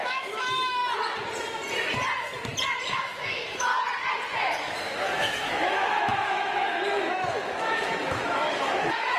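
A basketball bouncing on a hardwood gym floor a handful of times, over steady crowd chatter echoing in a large gym.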